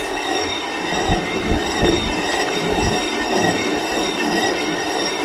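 Hand-turned stone quern (chakki) grinding coarsely pounded salt: the upper millstone rubs round on the lower stone in a steady, continuous grind.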